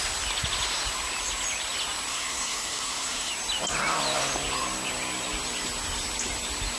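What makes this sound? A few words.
cat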